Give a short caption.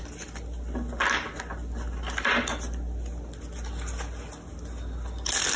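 A deck of tarot cards being shuffled by hand.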